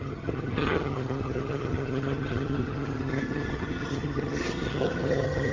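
Car driving along a road: steady engine and road rumble, with an engine tone that climbs slightly near the end.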